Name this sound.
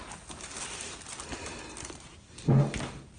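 plastic bag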